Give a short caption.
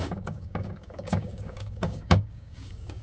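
Irregular small clicks and taps of a screwdriver working the terminal screws on a fuse panel's bus bar as the cable connections are tightened, over a steady low hum.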